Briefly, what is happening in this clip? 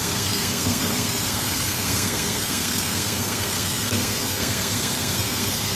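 Potato chunks deep-frying in hot oil, a steady sizzle, with a few light clinks of a wire skimmer against the pan as they are stirred.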